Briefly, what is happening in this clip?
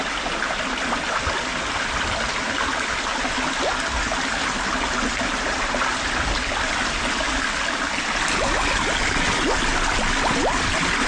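Steady rush of water with scattered light clicks.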